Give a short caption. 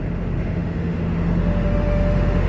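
2016 Ford F-350's 6.7-liter Power Stroke turbo-diesel V8 idling steadily, heard from inside the cab, just after a start.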